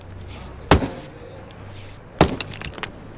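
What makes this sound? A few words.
hammer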